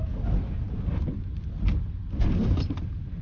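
A small boat's hull knocks and scrapes as it is tilted and set down, with a sharp knock at the start and a few lighter knocks later. Wind rumbles on the microphone underneath.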